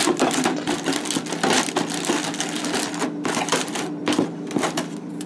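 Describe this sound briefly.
Hard plastic model-kit runners clattering and clicking against each other and the cardboard box as they are packed back in.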